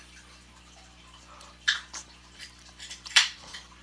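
A person slurping noodles off a fork: a short wet slurp about two seconds in and a louder one about three and a half seconds in, with a few small mouth sounds between.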